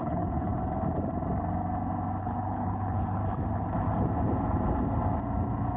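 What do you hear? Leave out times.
Beta Alp trail motorcycle's single-cylinder four-stroke engine running while riding, its pitch rising and falling a little with the throttle, over a steady low rumble.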